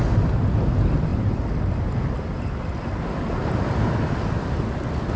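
Rough sea surf breaking and washing against rocks, a steady rushing that swells louder near the start and again near the end.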